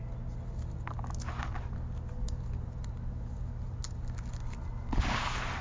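Fingers crumbling and rubbing crushed chalk powder and grit in a bucket: scattered soft crunches and crackles, with a louder gritty crumbling burst about five seconds in.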